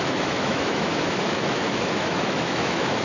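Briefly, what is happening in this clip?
Small mountain-stream waterfall pouring over rock ledges into a pool: a steady, even rush of falling and churning water.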